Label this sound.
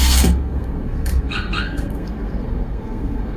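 electric screwdriver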